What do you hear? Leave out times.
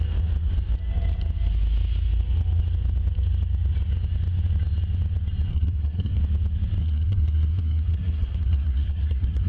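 Kansas City Southern diesel freight locomotives approaching with a steady low rumble.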